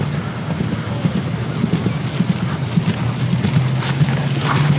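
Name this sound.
horse hooves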